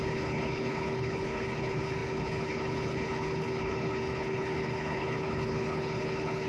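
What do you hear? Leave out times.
Yamaha 200 hp two-stroke outboard motor running steadily at speed, holding one even pitch, with water rushing and spraying past the hull.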